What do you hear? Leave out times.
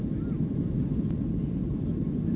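Steady low rumble heard inside the cabin of a Boeing 737-700 taxiing, its CFM56-7B engines running at taxi thrust.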